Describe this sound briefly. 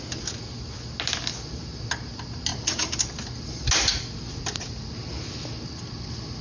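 Screwdriver working screws out of an HP LaserJet 4250 printer's sheet-metal frame: irregular metallic clicks and taps.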